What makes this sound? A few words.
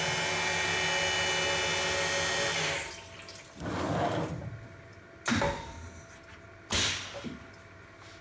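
CNC mill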